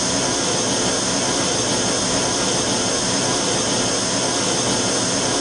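Pink-noise test signal played from a loudspeaker, a steady, even hiss. It is the external noise against which the noise-cancelling headphones' attenuation is being measured.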